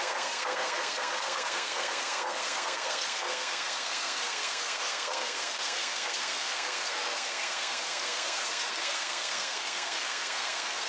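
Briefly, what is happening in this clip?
Steady rain falling, an even hiss.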